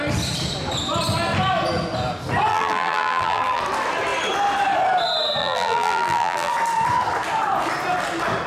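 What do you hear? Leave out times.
A basketball dribbled and bouncing on a hardwood gym floor, with people's voices calling out across the gym.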